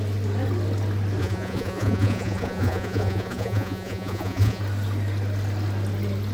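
A steady low hum with a constant hissing, rushing noise over it, and faint scattered ticks.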